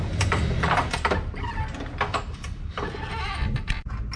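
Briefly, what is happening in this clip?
Irregular clicks, knocks and clatter of metal parts and tools being handled while a winch in its cradle is fitted under the front of a truck, over a steady low hum.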